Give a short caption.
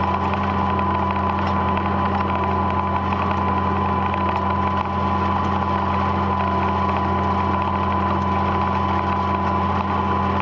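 Old tractor engine running steadily as the tractor drives along, heard close up from its hood: a steady low drone with a thin high whine held at one pitch.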